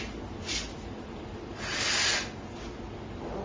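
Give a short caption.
Cylinder head of a Continental F244 flathead engine being slid back and forth on sandpaper laid on a flat MDF board, sanding its gasket face flat.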